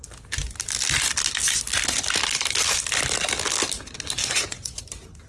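Foil wrapper of a Topps Chrome trading-card pack being torn open and crinkled by hand: a dense crackling that starts about half a second in and dies away about four and a half seconds in.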